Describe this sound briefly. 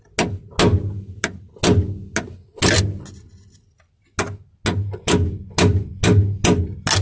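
Hammer tapping a long metal bar held against the rear output oil seal of a Turner T5A gearbox, to drive the old seal out of its housing.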